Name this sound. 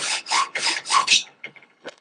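metal filing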